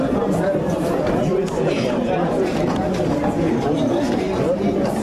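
Many people talking at once in a lecture hall: a steady crowd chatter with no single voice standing out.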